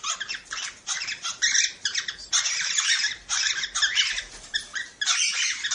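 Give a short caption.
Cockatiels chattering and chirping in a rapid, squeaky stream, the chatter of cockatiel mating calls.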